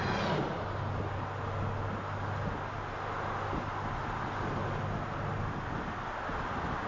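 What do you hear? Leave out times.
Chevrolet Nova's engine and exhaust droning steadily as the car cruises, with road and wind noise.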